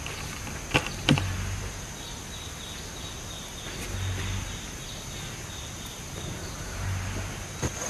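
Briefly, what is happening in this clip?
Rural outdoor ambience carried by a steady, high-pitched insect drone.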